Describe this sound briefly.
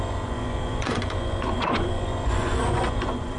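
A mechanical arm moving: clusters of sharp metallic clicks and short whirring motor sounds over a steady low hum.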